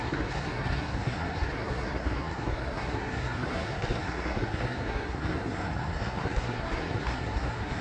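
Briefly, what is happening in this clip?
Two ALCO diesel locomotives, a 1955 FPA-4 with its V12 251 engine and a 1946 S1 switcher with its six-cylinder 539 engine, idling steadily together while they warm up.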